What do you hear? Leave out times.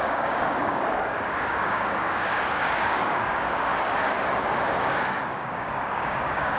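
Dual-carriageway traffic with lorries and cars passing: a continuous rush of tyre and engine noise that swells several times as vehicles go by close.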